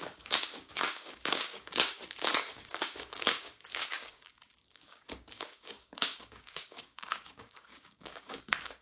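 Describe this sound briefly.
Clear slime mixed with crushed eyeshadow being pressed and kneaded by fingers on a tabletop, giving a dense run of sticky crackles and pops.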